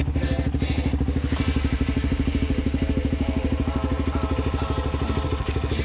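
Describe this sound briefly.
Suzuki LT-Z400 quad's single-cylinder four-stroke engine running steadily with a fast, even pulse.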